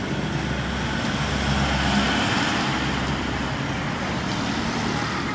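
Steady road-traffic noise with a low rumble, swelling about one and a half seconds in as a vehicle passes close by, then easing.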